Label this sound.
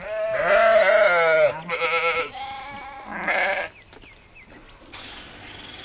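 livestock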